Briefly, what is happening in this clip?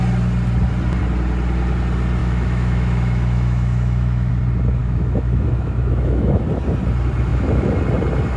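Fire truck's engine running steadily, a constant low hum.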